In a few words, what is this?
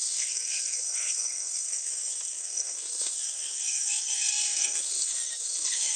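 angle grinder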